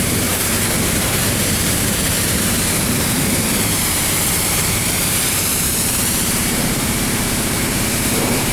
BP gas station, Hetmanska Str. manual car wash